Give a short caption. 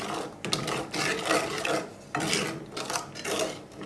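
Wooden spoon stirring a runny mixture of melted butter, sugar and beaten egg in a metal saucepan, scraping against the pan in quick continuous strokes.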